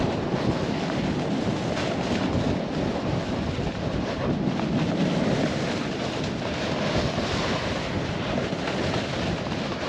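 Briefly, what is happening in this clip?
Wind rushing over the microphone with the steady hiss of a snowboard sliding and carving over snow during a fast run, with a few small bumps and scrapes.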